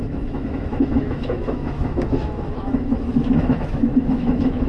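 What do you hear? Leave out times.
Electric train gathering speed, heard from on board: a motor hum that grows steadily louder, with wheels clicking over rail joints and the station points.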